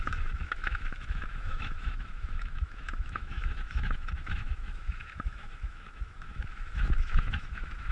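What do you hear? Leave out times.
Nukeproof Mega TR mountain bike riding down a dirt forest trail: steady tyre rumble and bike rattle over the ground, with sharp knocks from bumps.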